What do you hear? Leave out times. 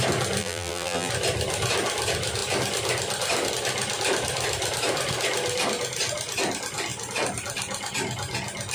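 Black Sandeep domestic sewing machine stitching steadily: a fast, even clatter of needle strokes as fabric is fed through.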